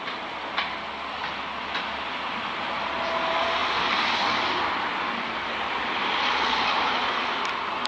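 Road and tyre noise of a moving car heard from inside, a steady rush that swells in the middle and eases near the end.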